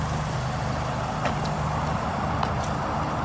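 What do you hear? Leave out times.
Diesel engine idling steadily with a low hum.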